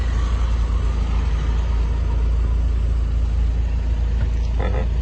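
Volkswagen Tiguan's engine idling at about 760 rpm, a steady, deep sound heard from inside the cabin.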